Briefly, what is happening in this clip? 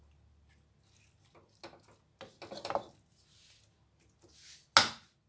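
Wooden utensils tossing stir-fried noodles in a metal wok.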